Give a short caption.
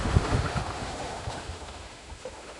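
River water splashing and churning as several people wade through it, with a low rumble under the splashing.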